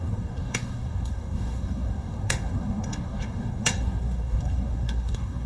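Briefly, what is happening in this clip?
Scattered light metallic clicks and taps from fitting a brake-shoe hold-down pin, washers and coil spring to the lower shoe on a Ford tractor's drum-brake backing plate.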